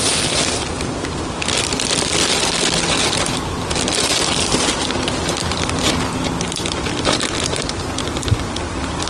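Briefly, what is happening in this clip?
Plastic zip-lock bags crinkling and rustling as they are handled and sealed, including a bag filled with ice.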